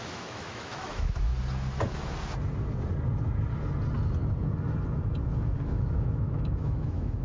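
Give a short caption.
Car driving, heard from inside the cabin: a steady low rumble of engine and road noise.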